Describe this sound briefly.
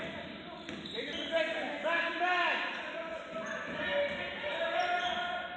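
Basketball being played on a gym's hardwood court.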